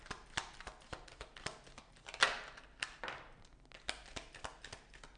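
A deck of tarot cards being shuffled by hand: a quick run of light card flicks and clicks, with one louder burst about two seconds in.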